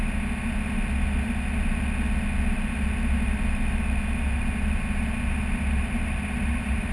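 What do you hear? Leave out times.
Unimog driving steadily at about 60 km/h: its engine and drivetrain run at a constant drone with tyre noise on the snowy road. The sound holds steady throughout, with no change of speed or gear.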